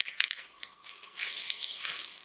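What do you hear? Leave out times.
Thin clear plastic crinkling and rustling in irregular bursts as hands handle and wrap it around a leather shoe.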